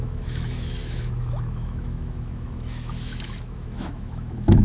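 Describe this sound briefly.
Sounds aboard a fishing kayak on open water: a steady low hum.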